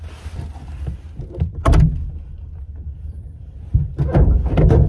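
Knocks and thuds from someone moving around and handling gear inside a truck-bed camper shell. There is one loud knock about two seconds in, then a cluster of several knocks about four to five seconds in.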